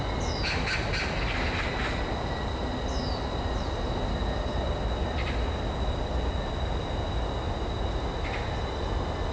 Kinmen National Park, Taiwan - In the woods
In the woods, Birds singing, Sound of insects, Wind
Zoom H2n MS +XY